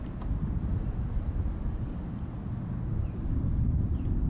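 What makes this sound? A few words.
wind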